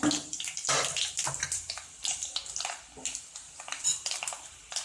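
Mustard seeds, fennel seeds and whole urad dal frying in hot oil in a kadai, with irregular crackles and pops as the mustard seeds splutter, the sign that the oil is hot enough for the tempering. The sharpest pop comes about half a second in.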